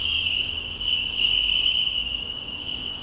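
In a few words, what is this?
censer bells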